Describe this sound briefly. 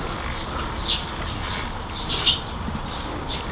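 Small birds chirping.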